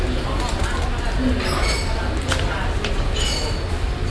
cologne, stadtgarten, soundmap, restaurant
stereofeldaufnahmen im september 07 mittags
project: klang raum garten/ sound in public spaces - in & outdoor nearfield recordings